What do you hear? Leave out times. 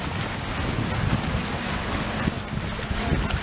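Wind buffeting the microphone on the deck of a sailing catamaran under way, a loud, unsteady low rumble over a rush of sea water.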